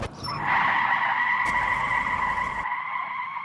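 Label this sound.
car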